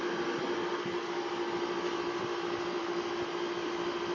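A steady mechanical hum: one constant tone over an even hiss, with no change in pitch or level.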